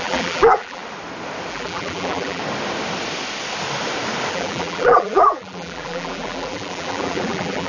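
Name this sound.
waves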